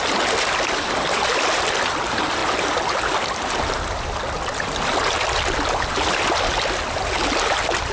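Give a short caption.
Small ocean waves lapping on a sandy shore.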